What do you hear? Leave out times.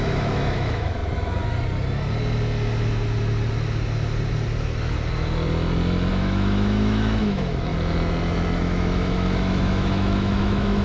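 Honda CB300R's single-cylinder engine riding along, with wind and road noise.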